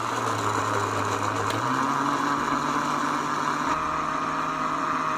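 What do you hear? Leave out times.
Electric blender (mixer-grinder) running, blending peeled peaches with milk into a smooth purée: a steady motor hum with churning.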